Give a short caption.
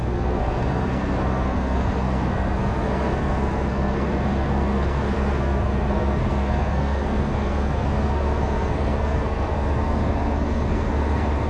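Car engine running steadily under load on an uphill road, with tyre and road rumble.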